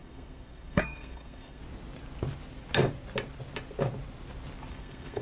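Handling noise from an Agfa Isolette folding camera body and a small glass focusing screen moved about on a work mat. A sharp click about half a second in, then several lighter knocks and clinks.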